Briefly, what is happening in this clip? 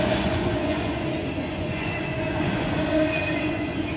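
Freight cars rolling steadily past with a continuous rumble and a steady, wavering squeal from the wheels on the rails.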